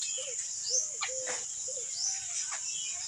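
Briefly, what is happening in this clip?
Small birds chirping repeatedly with short, high calls, over a steady high-pitched insect drone.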